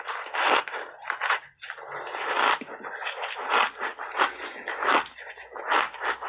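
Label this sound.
ice chewing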